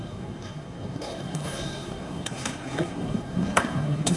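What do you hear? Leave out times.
Light metallic clinks and taps of a steel spoon against a stainless-steel kadai as a thick cabbage and potato sabzi is stirred. About a dozen faint, short clicks come irregularly over a faint low hum.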